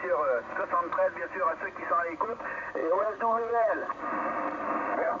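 A voice received on a Yaesu HF transceiver in single-sideband on the 40-metre band, heard through the radio's speaker: narrow and thin-sounding, with nothing above the upper speech range, and the words not clearly made out.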